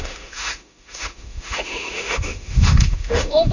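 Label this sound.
voices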